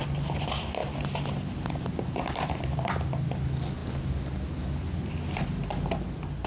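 Sheet of coloured paper crinkling and rustling as it is folded and rolled around a cardboard milk carton, with irregular sharp crackles throughout.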